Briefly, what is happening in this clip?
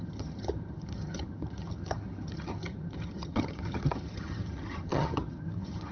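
Hands kneading and pressing a large mass of several homemade slimes mixed together, giving irregular crackling and popping.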